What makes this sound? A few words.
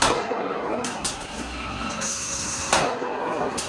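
pistol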